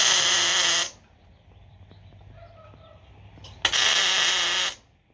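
Electric arc welding on thin sheet steel: two short welds about a second each, one at the start and one a little before four seconds in, each a loud steady crackling hiss that starts with a sharp snap as the arc strikes and stops abruptly. The welds join new steel corner pieces onto a rusted 4x4 post base.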